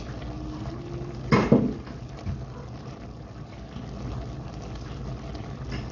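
Pan of elbow macaroni and ground meat simmering in a cheeseburger sauce, bubbling steadily. A brief sharp knock about one and a half seconds in is the loudest sound.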